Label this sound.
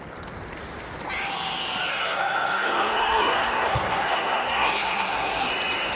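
crowd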